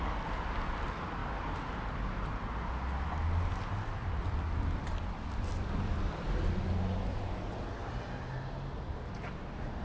Stralauer Strasse, Berlin - walking
Sonopoetic paths Berlin